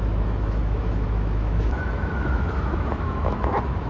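Steady low rumble of an underground parking garage. From about halfway in, a faint distant siren wails, falling slowly in pitch, and a few knocks sound near the end.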